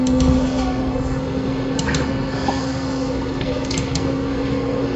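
Computer mouse clicked three times, about two seconds apart, each click a quick pair of ticks, over a steady low hum.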